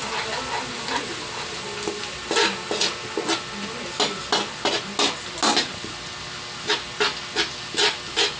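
Metal spatula stirring and scraping in a metal wok, clinking irregularly against the pan, sometimes several times a second, over a steady sizzle of chopped garlic and onion frying in oil.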